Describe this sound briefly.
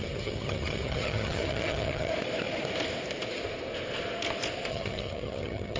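Airsoft guns firing: irregular strings of sharp clicks and snaps, echoing in a large warehouse.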